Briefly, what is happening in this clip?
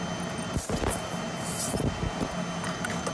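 Steady machine hum, with two spells of loud hissing from a spotting gun blowing at a stain on silk fabric.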